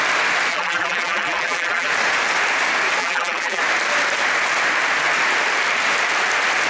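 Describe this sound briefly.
Concert-hall audience applauding, dense clapping that runs steady without a break.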